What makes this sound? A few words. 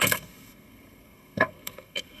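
brush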